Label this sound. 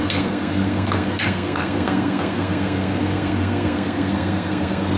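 ladle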